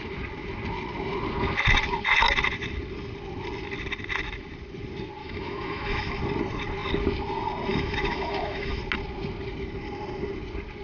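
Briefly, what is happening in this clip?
Wind buffeting a GoPro HD Hero slung under a kite: a steady, muffled low rumble. Scattered sharp clicks and knocks come from the swinging camera rig.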